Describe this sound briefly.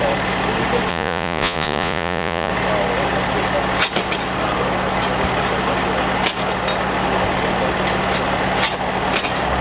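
Broken glass clinking and cracking as a firefighter's long-handled tool knocks and pries shards and splintered wood out of a crash-damaged storefront window.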